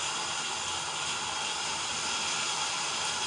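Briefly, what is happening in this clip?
A steady, even hiss that keeps the same level throughout, with no strokes or breaks.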